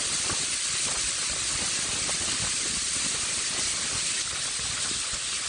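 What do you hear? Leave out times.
Waterfall rushing: a steady, dense hiss of falling and churning water.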